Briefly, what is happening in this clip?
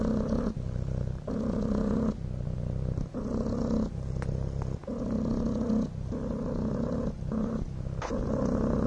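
Devon Rex cat purring close to the microphone.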